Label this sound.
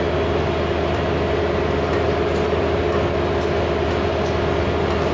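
machinery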